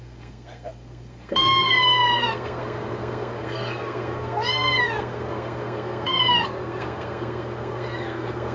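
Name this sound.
kitten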